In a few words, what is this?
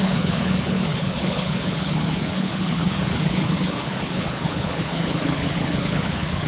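engine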